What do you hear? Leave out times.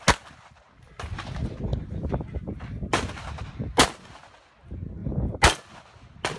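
Caracal C 9mm pistol firing a stage string.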